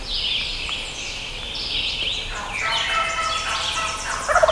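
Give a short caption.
Wild turkey gobblers gobbling in the distance: several rattling gobbles, some overlapping.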